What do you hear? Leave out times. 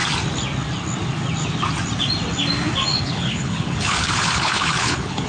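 Hands rubbing a whole catfish with salt in water in a large aluminium basin: irregular wet sloshing, splashing and squelching in short bursts.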